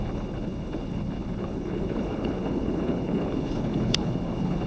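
Automatic car wash spraying water and tri-foam over a car, heard as a steady rushing noise muffled through the car's cabin. A sharp click sounds about four seconds in and another at the end.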